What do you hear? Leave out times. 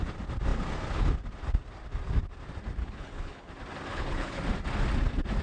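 Scania S520's V8 diesel engine idling steadily.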